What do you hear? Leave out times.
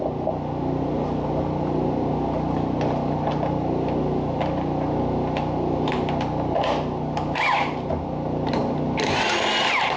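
Cordless impact wrench zipping the lug nuts off a car wheel.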